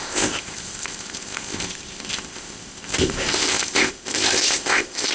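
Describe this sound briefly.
Foam beads pouring from a plastic toy container into slime.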